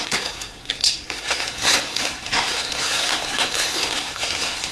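Plastic packing wrap and tape crinkling and crackling as they are pulled off a packed item. Scattered sharp clicks run through it, the loudest about a second in.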